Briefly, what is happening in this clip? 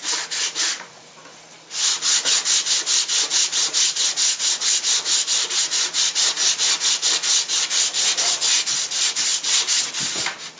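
Sandpaper rubbed over a model glider's wing in quick, even back-and-forth strokes, thinning the wing to lighten it. The sanding stops briefly a few times.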